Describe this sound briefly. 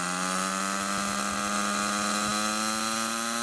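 Hawkpro 32 nitro RC helicopter's glow engine and rotors spooling up.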